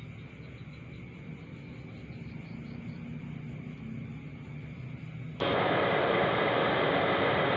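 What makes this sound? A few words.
forge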